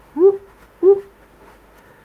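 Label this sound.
dog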